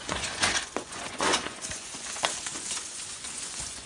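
A bicycle being wheeled and handled: faint, irregular clicks and knocks.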